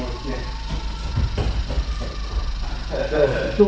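Speech only: young men's voices talking indistinctly, with a louder voice near the end.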